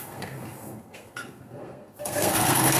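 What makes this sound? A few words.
sewing machine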